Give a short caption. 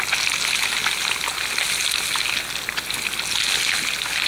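Flour-coated bluegill fillets frying in hot oil in a cast-iron skillet over a campfire: a steady sizzle and crackle of many tiny pops, swelling and easing in strength.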